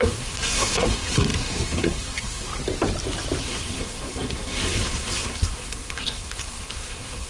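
Water sloshing and splashing beside a small jon boat as a musky is held in the water and released by hand, with a few knocks in the first two seconds, the loudest about one and a half seconds in.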